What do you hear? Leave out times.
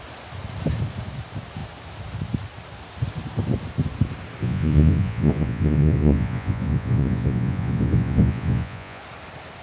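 Steady hiss of rain.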